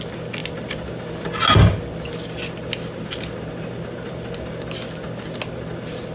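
Kitchen knife slicing butter from a paper-wrapped stick onto meatloaf in a glass baking dish: faint scattered taps and clicks, with one loud knock about one and a half seconds in.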